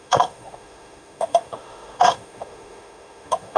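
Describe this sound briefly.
Computer mouse and keyboard clicks, scattered and irregular, many in quick pairs, from selecting and deleting drawn strokes in a document.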